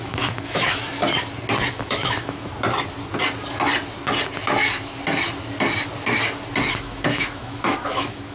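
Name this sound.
spatula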